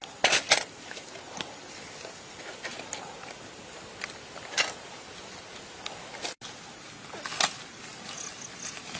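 Handling and footstep sounds in dry forest litter: a few sharp crackles and knocks from a woven bamboo basket and twigs, the loudest about half a second in, over a steady background hiss.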